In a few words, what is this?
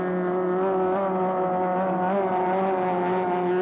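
outboard engine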